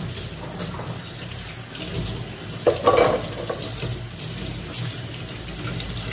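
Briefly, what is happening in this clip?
Kitchen tap running steadily into a stainless steel sink as dishes are rinsed under the stream.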